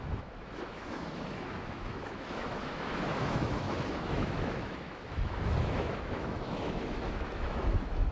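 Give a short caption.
Choppy sea and the bow wave rushing and splashing along the hull of a sailing yacht moving fast under sail, with wind buffeting the microphone.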